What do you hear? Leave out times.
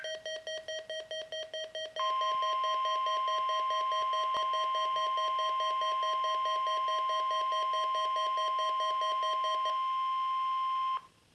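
Midland NOAA weather radio sounding the Required Weekly Test through its speaker. A short data burst of the SAME header comes first.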